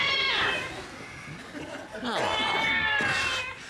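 A cat meowing twice: a short call with a falling pitch, then a longer wavering yowl about two seconds in.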